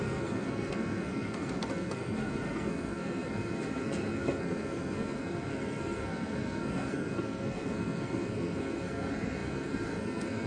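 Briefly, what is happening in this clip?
Steady mechanical hum.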